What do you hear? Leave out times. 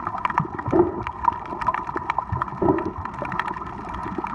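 Underwater sound picked up by a snorkeler's camera.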